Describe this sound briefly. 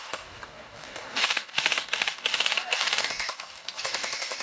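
Airsoft electric rifles firing full-auto, fast strings of sharp clicks from several guns overlapping.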